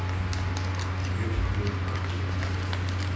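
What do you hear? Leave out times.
Scattered light clicks and taps of small plastic and metal parts being handled while an FPV drone frame and its prop guards are reassembled by hand, over a steady low hum.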